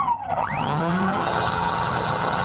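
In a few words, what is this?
RC plane motor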